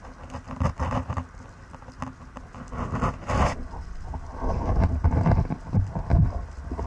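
Underwater ambience picked up by a camera in a waterproof housing: irregular crackling and pattering clicks, with a few dull low knocks about four and a half to six seconds in.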